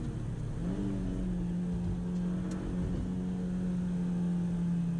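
Honda Civic G8's 1.8-litre four-cylinder engine pulling hard, heard from inside the cabin over road rumble. The note dips briefly at a gear change near the start, climbs about a second in, then holds steady at high revs.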